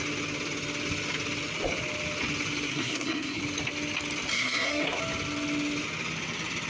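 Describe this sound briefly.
Diesel engines working.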